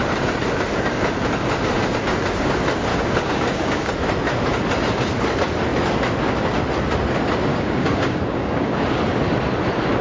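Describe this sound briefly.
New York City Subway trains running on elevated steel track: a steady rumble with the clickety-clack of wheels over the rail joints.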